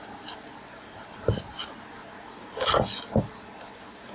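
Flathead screwdriver scraping and clicking against a valve spring and its retainer inside the valve chamber of an L-head mower engine, as the retainer is worked over to free the spring. A few short clicks and scrapes, the loudest cluster about three seconds in.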